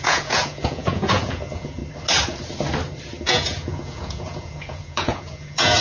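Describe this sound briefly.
Metal spoon clinking and knocking against a stainless steel cooking pot as soup is stirred.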